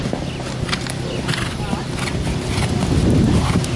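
Hoofbeats of a horse moving at speed, irregular strikes that grow louder near the end as it comes closer.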